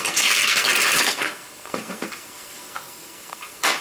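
Small toys clattering and rattling as a child handles them on a wooden train table: a dense run of clicks for about a second, a few light clicks after, and a louder knock near the end.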